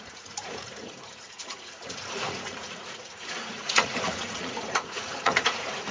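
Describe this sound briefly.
Water sloshing and splashing against a boat's hull.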